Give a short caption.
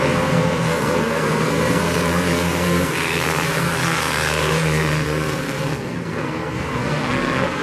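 A pack of winged outlaw karts racing on a dirt oval, several small engines running hard together. The sound swells and fades a little as the field circles.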